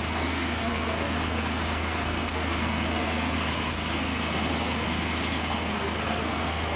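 Fire engine's engine running steadily at the scene, a constant low drone, with indistinct voices over it.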